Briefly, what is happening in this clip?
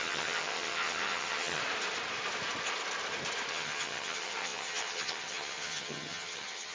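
Ride noise from inside an open-sided Tomcar off-road buggy on the move: a loud, dense rattling clatter with many short knocks over a rushing noise.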